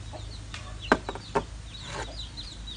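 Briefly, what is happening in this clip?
Chickens clucking.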